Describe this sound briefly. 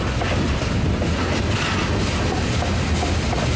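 Freight cars of a Norfolk Southern mixed freight train, mainly tank cars, rolling past close by: a steady rumble of steel wheels on rail with occasional clacks.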